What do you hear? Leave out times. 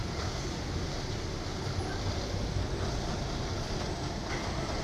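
Steady mechanical din of an automatic bag-packing machine and its conveyor running, with a few faint clicks.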